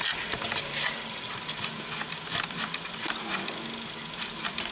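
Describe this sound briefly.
A few faint, scattered light clicks and taps.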